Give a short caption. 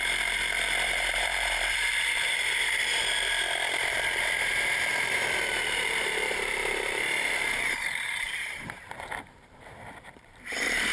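Reciprocating saw cutting into the wooden trim of a brick archway, running in bursts.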